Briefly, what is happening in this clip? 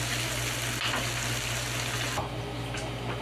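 Hot oil sizzling in a deep-frying pot as panko-breaded pieces are slid in from a metal tray.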